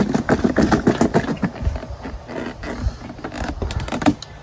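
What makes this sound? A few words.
container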